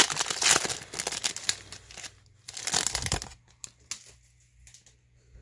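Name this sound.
card pack wrapper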